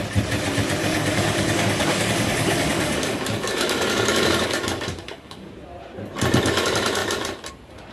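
Sewing machine stitching a sleeve into a blouse armhole, running at a fast even needle rhythm for about five seconds. It stops, then runs again briefly for about a second and a half.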